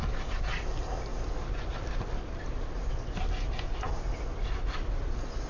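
Chef's knife cutting through raw chicken breast and knocking on a wooden cutting board: a few irregular soft knocks over a steady low hum.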